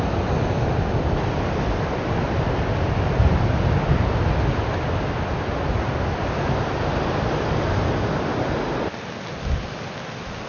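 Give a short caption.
Sea surf with wind rumbling on the microphone.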